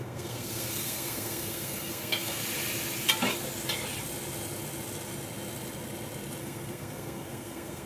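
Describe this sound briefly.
A pork and vegetable stir-fry sizzling in a hot pan, with a stirring utensil repeatedly scraping and clicking against the metal.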